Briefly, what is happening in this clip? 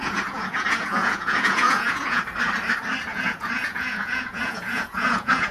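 Ducks quacking in a steady run of calls.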